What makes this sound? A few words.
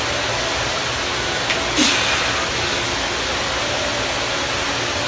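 breathing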